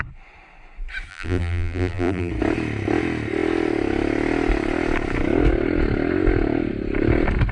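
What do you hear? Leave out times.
Motorcycle engine running hard under load on a rough trail.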